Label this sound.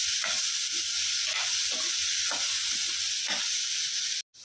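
frying food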